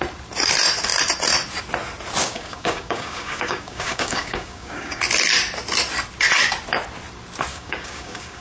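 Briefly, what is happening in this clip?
Flintknapping on a stone Clovis point with an ivory punch.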